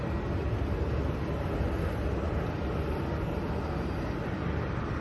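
Steady low rumbling noise with a hiss above it, flickering at the bottom, as wind buffets a phone's microphone outdoors.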